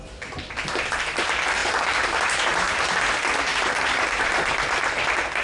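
Audience applauding: many hands clapping, swelling over about the first second and then holding steady.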